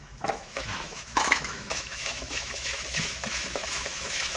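Gluten carp bait being mixed by hand with water in a plastic bowl: small knocks and scrapes, a sharper knock about one and a half seconds in, and a steady rustle through the second half.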